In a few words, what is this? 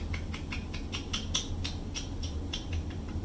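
clicks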